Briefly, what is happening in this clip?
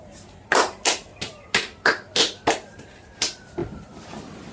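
Two people's hands clapping and slapping together in a quick, multi-move handshake routine: about fifteen sharp smacks in an irregular rhythm.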